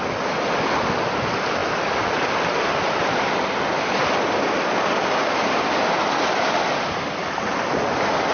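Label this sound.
ocean waves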